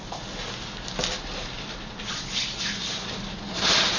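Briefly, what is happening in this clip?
Close-miked eating sounds: chewing a sub with wet mouth clicks and finger licking, with rustles of the paper wrapper as the sandwich is put down.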